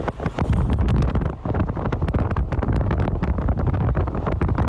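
Wind buffeting the microphone of a phone filming from a moving vehicle, over the steady low rumble of the vehicle on the road.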